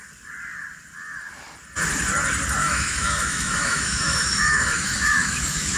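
Crows cawing over and over, several calls overlapping at about two a second. A steady low background rumble comes up suddenly about one and a half seconds in.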